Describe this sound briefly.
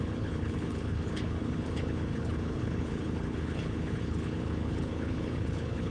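Heavy engine idling steadily.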